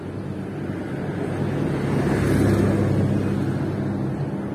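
A motor vehicle passing on the road, its engine hum and road noise swelling to a peak about halfway through and then fading.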